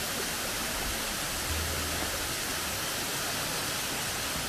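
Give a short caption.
Water of a hill-stream waterfall rushing steadily, an even hiss that does not change.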